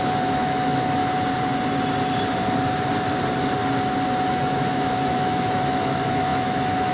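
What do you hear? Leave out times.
Loud, steady industrial din of a steel melt shop.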